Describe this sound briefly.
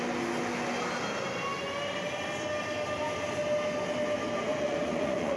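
Madrid Metro series 7000 electric train pulling out of the station, its traction motors whining in several steady tones that shift in pitch a few times, over the continuous rumble of wheels on rail.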